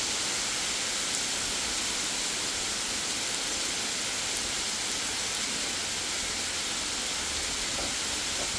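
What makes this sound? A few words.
rain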